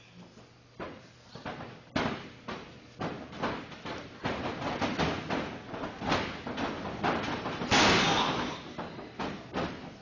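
Wrestling ring taking repeated thuds and slaps as wrestlers run and hit the canvas, with one very loud crash about seven and a half seconds in as a body slams down onto the mat.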